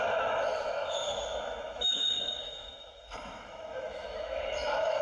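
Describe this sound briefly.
Echoing basketball-gym ambience: chatter of players and spectators with ball bounces.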